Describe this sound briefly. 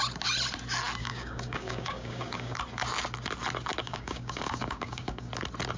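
Wooden craft stick scraping and clicking around the inside of a thin plastic cup, stirring thick acrylic paint thinned with Windex.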